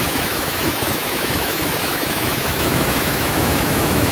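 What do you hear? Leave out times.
Steam car-wash wand spraying onto a car's bodywork.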